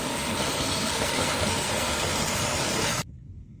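Small waterfall pouring over a rock ledge into a creek pool: a steady rush of water that cuts off about three seconds in.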